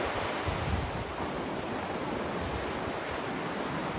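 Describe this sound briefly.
Sea surf.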